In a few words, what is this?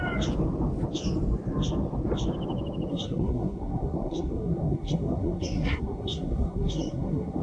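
bird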